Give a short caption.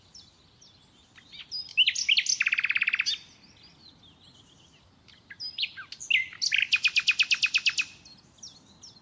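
Common nightingale singing.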